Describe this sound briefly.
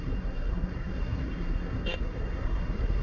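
KTM Duke motorcycle engine and wind noise, steady, as heard from the rider while under way on the road.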